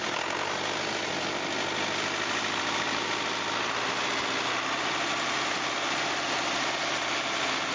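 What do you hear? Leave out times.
Case David Brown 995 tractor's three-cylinder diesel engine running steadily as the tractor is driven.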